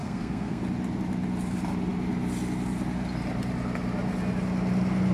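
Engine of a lifted off-road 4x4 running steadily at low speed, growing gradually louder as the vehicle approaches.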